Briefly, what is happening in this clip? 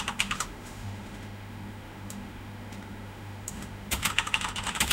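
Typing on a computer keyboard.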